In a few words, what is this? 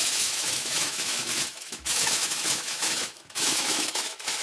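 aluminium foil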